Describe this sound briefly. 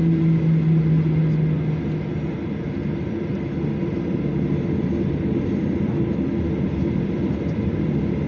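Boeing 737-800's CFM56-7B turbofan engines running at taxi power, heard inside the cabin over the wing: a steady hum and hiss as the jet taxis onto the runway.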